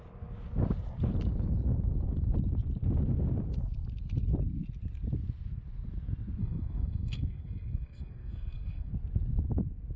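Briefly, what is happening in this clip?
Wind buffeting the microphone in a steady low rumble, with a few sharp knocks from the push pole as the skiff is poled along.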